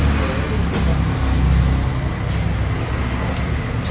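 Low rumble of road traffic, swelling over the first couple of seconds as a vehicle passes and then easing, over a steady background hum.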